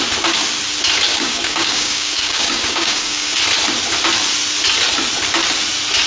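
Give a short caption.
Automatic HDMI connector assembly machine running.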